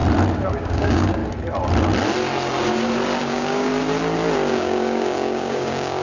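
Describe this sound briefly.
Supercharged V8 drag-racing engines running loud on the strip.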